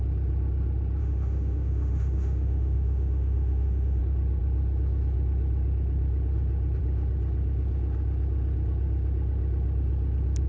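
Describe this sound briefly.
A steady low mechanical hum runs unchanged throughout, with a few faint clicks scattered through it.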